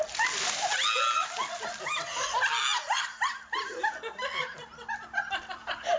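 A bucket of ice water poured over a seated person, splashing down in the first second, followed by laughter.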